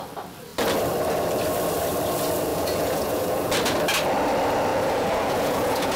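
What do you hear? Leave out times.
A metal spatula clicks and scrapes against a steel wok.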